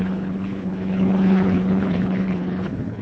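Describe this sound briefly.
An engine drones steadily at an even pitch.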